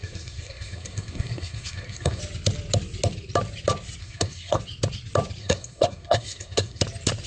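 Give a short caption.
Wooden pestle pounding fresh mint leaves, chillies and salt in a heavy stone mortar.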